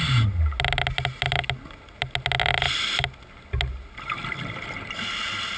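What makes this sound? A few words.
underwater scooter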